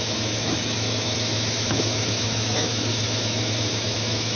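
Steady mechanical whir and hiss of a running fan, with a constant low hum underneath and a faint click about two seconds in.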